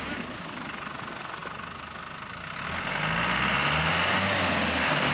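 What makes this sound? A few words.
4x4 engine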